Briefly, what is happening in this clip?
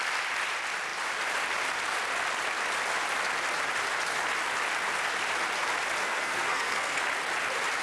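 Theatre audience applauding.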